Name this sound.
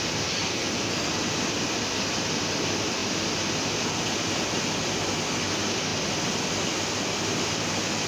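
printing press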